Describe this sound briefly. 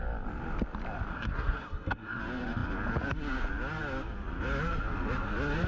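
2023 Yamaha YZ250 two-stroke single-cylinder dirt bike engine revving hard and constantly rising and falling in pitch as it is raced along a trail.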